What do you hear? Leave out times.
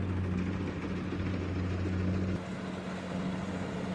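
Kubota DC-70 Plus rice combine harvester running steadily while cutting and threshing: a steady low engine hum under a broad mechanical rush.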